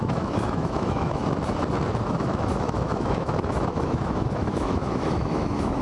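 Steady wind rush over the microphone of an onboard camera on a Honda Elite 125 scooter cruising at highway speed, with the single-cylinder engine and road noise underneath. Near the end a faint tone falls in pitch.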